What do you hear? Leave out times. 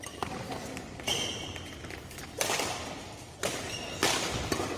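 Badminton rackets hitting a shuttlecock in a rally.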